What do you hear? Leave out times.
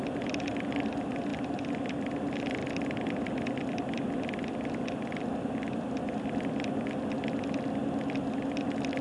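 Car cabin noise while driving: a steady drone of engine and tyres, overlaid by a dense patter of small rattles from the camera over a rough road.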